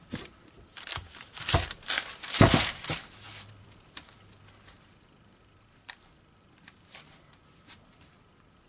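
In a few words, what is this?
fibre sheet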